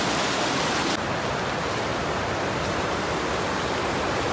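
Steady rushing of a waterfall and rocky stream, an even hiss without pitch; it drops a little in level and brightness about a second in.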